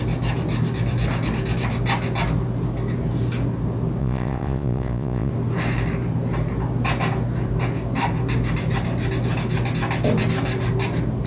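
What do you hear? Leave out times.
Marker tip scratching on paper in quick runs of short back-and-forth strokes as a drawing is coloured in, with brief pauses between runs. A faint steady hum sits underneath.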